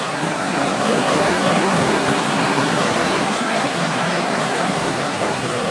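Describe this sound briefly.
Steady rush of sea surf that swells and eases slowly, with faint short high bird chirps scattered through it.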